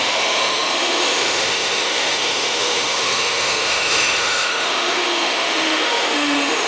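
Evolution 15-inch metal-cutting chop saw with a carbide blade starting up, rising to speed and cutting through a crimped copper battery-cable lug, then its motor winding down near the end as it is switched off.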